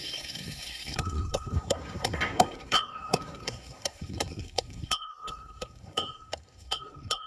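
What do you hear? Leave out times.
Green chillies with fennel and cumin seeds sizzling in hot oil in a clay pot, the sizzle slowly dying down.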